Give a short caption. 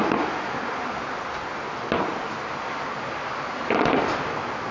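Aerial firework shells bursting.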